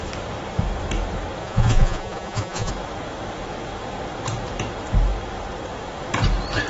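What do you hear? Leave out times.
Computer keyboard keystrokes and mouse clicks in a few short, scattered clusters, with quiet room tone in between.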